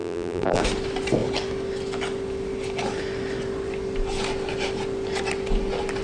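An ATX power supply being handled on a desk: one sharp knock about half a second in, then light clicks and rubbing, with a faint steady hum underneath.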